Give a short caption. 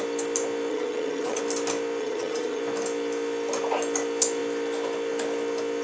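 Steady hum with scattered light clicks and ticks of small screws and metal plates being handled and fitted while a slack adjuster repair kit's four screws are installed.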